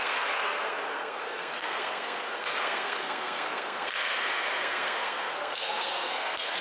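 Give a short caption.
Ice hockey play: skate blades scraping the ice in sudden hissing strokes, with sharp clacks of sticks and puck and occasional thuds.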